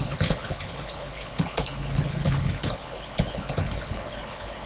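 Typing on a computer keyboard: irregular key clicks, several a second.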